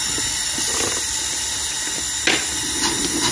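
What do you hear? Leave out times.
Miniature ride-on steam locomotive on a garden railway hissing steadily.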